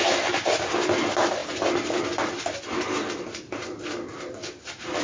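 Vintage Williams 403 shaving brush lathering soap on the face and neck: rapid, soft, bristly swishing strokes, with one sharper click about one and a half seconds in.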